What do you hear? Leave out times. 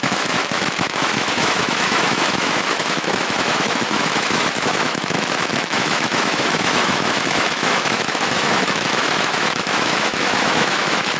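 Long strings of small firecrackers going off in a dense, continuous rapid-fire crackle of bangs.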